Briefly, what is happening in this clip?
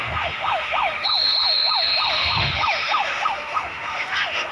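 Emergency-vehicle siren in fast yelp mode.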